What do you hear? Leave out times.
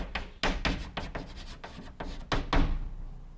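Chalk writing on a blackboard.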